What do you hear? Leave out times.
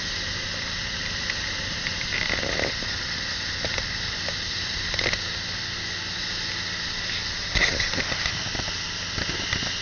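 Bayliner motorboat under way at cruising speed: its engine running steadily under a constant rush of wind and water. A few sharp knocks break through.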